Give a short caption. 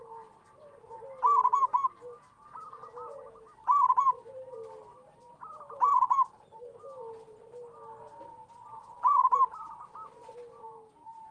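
Zebra dove (perkutut) singing.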